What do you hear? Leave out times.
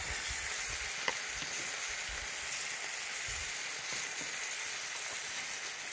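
Beef pieces, tomato and onion sizzling and frying in a pan, the ground chipotle sauce just added.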